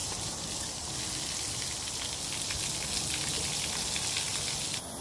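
Garden hose spraying water over a pony: a steady hissing patter of spray. It stops suddenly about five seconds in.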